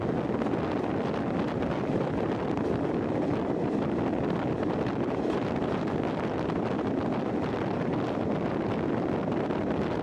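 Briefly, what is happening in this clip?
Train running steadily at speed, heard from an open window: an even rush of wind and rolling running noise, with wind buffeting the microphone.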